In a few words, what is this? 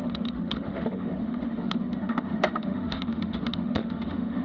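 wind noise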